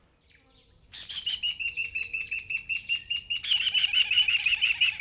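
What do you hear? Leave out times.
Pale-legged Hornero pair duetting.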